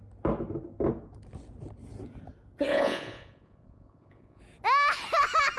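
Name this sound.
laughter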